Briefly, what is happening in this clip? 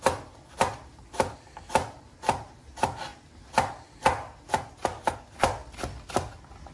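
Chef's knife chopping zucchini on a plastic cutting board.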